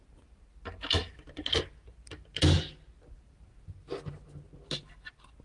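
DVD discs being handled and pressed onto the hub of a DVD case: a handful of sharp plastic clicks and knocks, the loudest about two and a half seconds in.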